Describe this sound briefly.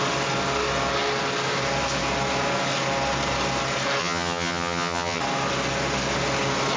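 A 1909 American Woodworking Machines No. 77 planer and matcher running steadily on its flat belts and pulleys.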